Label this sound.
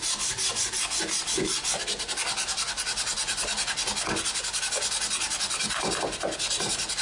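sanding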